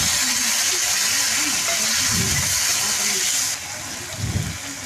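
Tomatoes, onion and garlic frying in mustard oil in a kadhai: a steady sizzle that drops off about three and a half seconds in.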